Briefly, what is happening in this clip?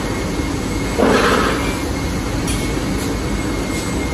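Automatic airbag rolling machine cycling.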